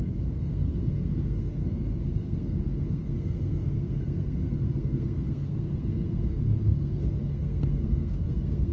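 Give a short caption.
Cabin noise inside a Boeing 737-700 with its CFM56 engines running.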